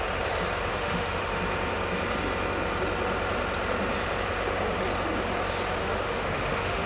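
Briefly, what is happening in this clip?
Large mobile crane's diesel engine running steadily under load while it hoists a heavy steel bridge deck.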